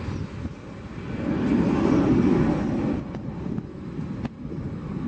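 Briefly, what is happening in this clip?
Turbofan engines of jet airliners taking off and climbing out.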